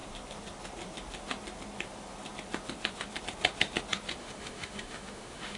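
A fine-mesh sieve being tapped to sift cocoa powder into a glass bowl: a run of light, rapid ticks, about five a second, loudest a little past the middle.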